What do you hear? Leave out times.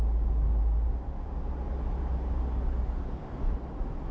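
A car driving on a road: a steady low rumble of engine and road noise.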